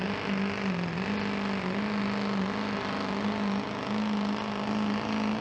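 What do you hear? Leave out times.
Diesel pickup truck engines at full throttle pulling a weighted sled.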